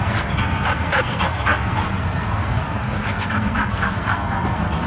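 Belgian Malinois panting, with short sharp clicks scattered irregularly through it.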